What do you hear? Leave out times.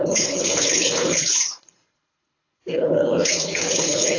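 Electrolux LTE06 top-loading washing machine agitating laundry during the wash stage.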